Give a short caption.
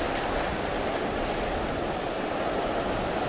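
Ocean surf surging over a shallow reef, swelling louder a few times, with wind rumbling on the microphone.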